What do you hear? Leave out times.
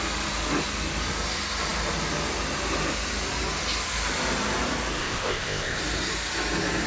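Carpet extraction wand pulling water and air up out of the carpet: a steady hissing rush of suction with a low hum underneath.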